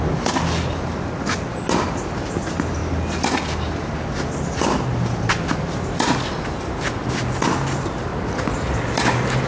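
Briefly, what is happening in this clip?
Tennis balls struck by rackets in a steady rally.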